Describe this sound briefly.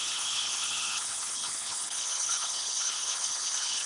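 Bandsaw blade cutting a curve through a thick wooden board, a steady hiss.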